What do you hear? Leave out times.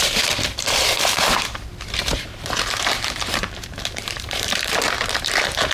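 A cardboard-backed retail package being torn open and its plastic bag crinkled as the contents are pulled out, in irregular spurts of tearing and crinkling.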